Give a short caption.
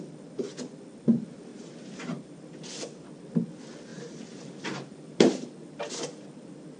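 Metal trowel scraping joint compound across plasterboard in long strokes, with repeated sharp clicks and knocks as the blade strikes and scrapes against the hawk, while the final topcoat is skimmed over the drywall joints.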